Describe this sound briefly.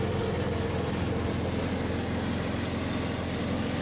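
Komatsu KSS8S III tracked snowblower's small petrol engine running steadily.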